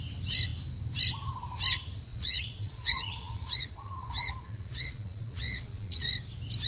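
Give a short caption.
Sooty-headed bulbul nestlings begging.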